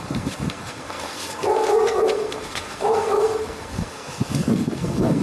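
Labrador puppy giving two drawn-out yelping barks about a second apart, followed by softer scuffling and small yips as the puppies play.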